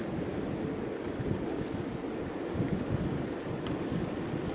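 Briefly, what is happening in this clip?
Wind buffeting the microphone of a camera on a moving mountain bike, over a steady rumble of tyres rolling on the road, with faint scattered clicks.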